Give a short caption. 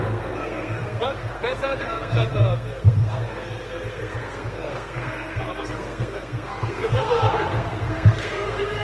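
Shouting voices of corners and onlookers over a kickboxing bout, with scattered thuds of gloved punches and kicks landing and feet on the ring canvas.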